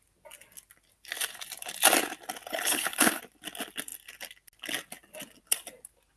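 Foil wrapper of a 1998 Topps Chrome trading-card pack being torn open and crumpled in the hand. It makes a run of irregular crinkling and tearing noises that start about a second in, are loudest over the next couple of seconds, and then thin out into scattered crackles.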